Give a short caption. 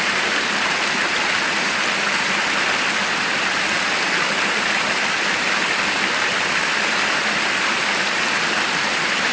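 Small woodland stream splashing and gurgling steadily over a low rock ledge and through a boulder-strewn bed.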